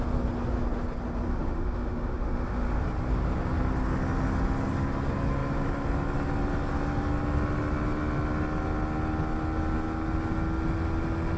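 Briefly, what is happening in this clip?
Motorcycle engine pulling hard at highway speed under heavy wind noise on the microphone.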